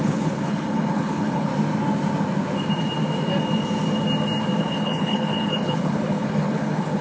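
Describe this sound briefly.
Steady hum inside a passenger train standing at a station platform.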